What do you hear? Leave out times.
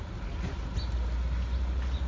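Short, high bird calls scattered over a steady low rumble.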